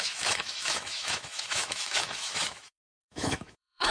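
A thick stack of paper banknotes being flicked through by hand as they are counted: a fast run of crisp paper flicks for about three seconds, a brief pause, then one short flurry. A louder, voice-like sound starts right at the end.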